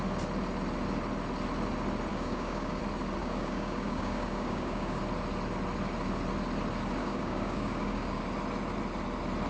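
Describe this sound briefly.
Chiltern Railways Class 168 diesel multiple unit running steadily on its diesel engines as it approaches and draws slowly into the platform.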